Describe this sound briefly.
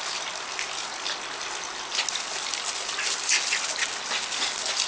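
Small dog playing wildly on a grass lawn, making short dog sounds, with scattered brief rustles and scuffs throughout.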